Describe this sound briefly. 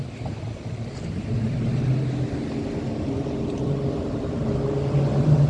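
A moving river boat.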